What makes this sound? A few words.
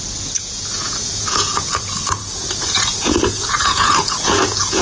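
eating candy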